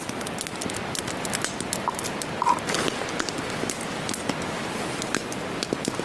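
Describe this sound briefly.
Wood campfire crackling, with many small pops and clicks over a steady hiss.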